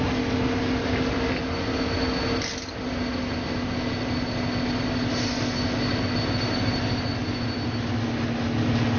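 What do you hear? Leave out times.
Sulzer diesel engine of a 060-DA (LDE2100) diesel-electric locomotive running steadily, heard from inside the cab over the rumble of the wheels on the rails, with a few brief knocks.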